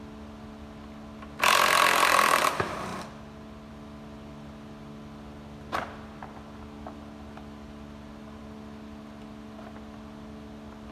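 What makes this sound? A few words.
impact wrench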